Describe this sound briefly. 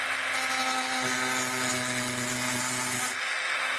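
Small handheld electric rotary tool with a fine grinding bit running at speed and cutting into a Boulle cabinet's brass inlay: a steady, loud grinding whine.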